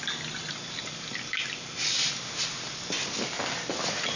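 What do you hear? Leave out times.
Coffee poured into a cup at a diner table, with a few light clinks of crockery over a quiet room hum.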